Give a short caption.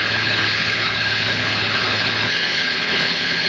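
Large sawmill bandsaw running and cutting through a heavy timber slab, a steady loud whirring.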